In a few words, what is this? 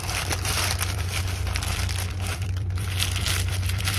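paper wrapper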